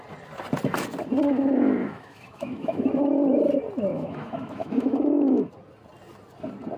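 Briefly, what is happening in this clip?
Domestic pigeons cooing in a loft.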